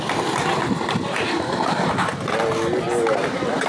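Skatepark sounds: skateboard and scooter wheels rolling on concrete, with many sharp clacks and knocks of boards and decks scattered through.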